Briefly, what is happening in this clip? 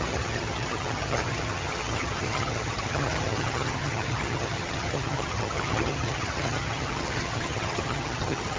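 Creek water flowing steadily over rocks, an even rushing hiss.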